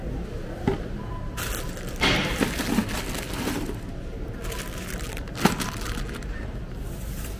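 Supermarket ambience: indistinct voices and the steady low rumble of a wire shopping cart being pushed, with sharp clatters from the cart. The loudest clatter comes about five and a half seconds in.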